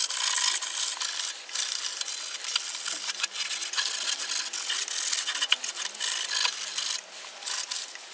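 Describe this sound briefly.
Wet waterproof sandpaper scrubbed back and forth by hand over a rusty chrome-plated steel motorcycle carrier, a rasping rub that rises and falls with each stroke as it slowly works the rust off.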